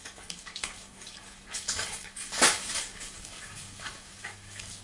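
Rustling and small knocks from things being handled close to the microphone, with one loud sharp knock about two and a half seconds in.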